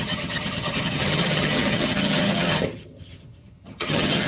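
Industrial straight-stitch sewing machine running steadily as it stitches through layered fabric and batting, stopping for about a second around three seconds in, then running again near the end.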